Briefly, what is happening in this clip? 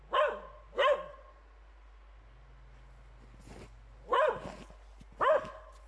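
A dachshund barking.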